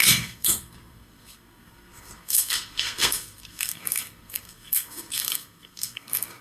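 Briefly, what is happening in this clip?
Yellow masking tape on a sword's guard and handle crackling and tearing in short, irregular bursts as it is handled and peeled.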